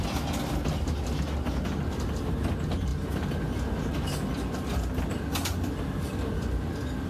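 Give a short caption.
Ship-to-shore container crane at work, heard from the operator's cab: a steady low rumble of the hoist and trolley drives with frequent clicks and clanks as the spreader rises out of a ship's hold and travels out over the dock.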